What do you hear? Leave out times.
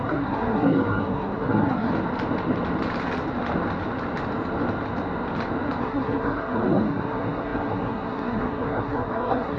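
Kintetsu 23000 series Ise-Shima Liner limited express running steadily at speed, heard from inside the car: a continuous rumble of wheels and running gear with scattered light clicks.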